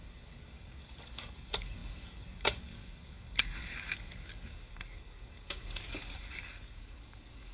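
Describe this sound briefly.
Irregular sharp clicks and taps from a Polaroid Piranha 790 instant camera being handled, about a dozen spread unevenly.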